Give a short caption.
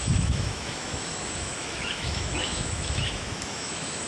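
Rural outdoor ambience: scattered short bird chirps over a steady high insect trill.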